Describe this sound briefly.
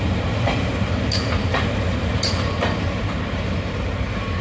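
Train of freight boxcars and passenger coaches rolling past and away: a steady low rumble from the wagons.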